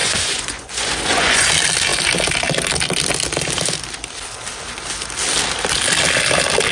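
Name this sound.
sponge squeezing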